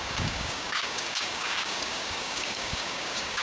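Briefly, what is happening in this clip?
A puppy's claws clicking and tapping irregularly on stone paving slabs as it walks about.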